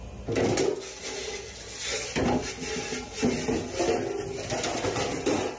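Stainless steel hotel pans clanking as they are handled in a restaurant dish pit, several sharp ringing knocks, over the steady hiss of a pre-rinse sprayer's water.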